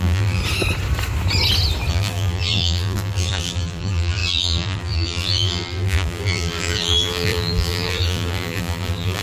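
Small birds chirping in short bursts that come back every second or so, with footsteps on a paved path and a steady low rumble underneath.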